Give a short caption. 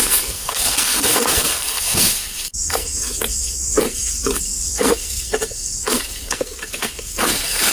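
Pole-mounted oil palm harvesting sickle (egrek) hooked into a palm crown and worked in short pulls.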